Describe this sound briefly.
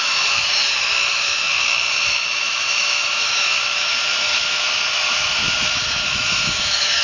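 Electric drill running steadily with a whine, spinning a foam sanding disc against a plastic headlight lens: the fine 3000-grit wet-sanding stage of a headlight restoration. A rougher scrubbing sound comes and goes as the pad works the lens.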